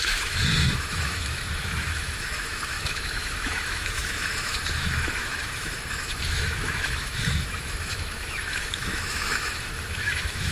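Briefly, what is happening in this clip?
Fast river water rushing and splashing around a racing kayak's hull as it is paddled through choppy rapids, with occasional paddle splashes and a low, uneven rumble of wind on the microphone.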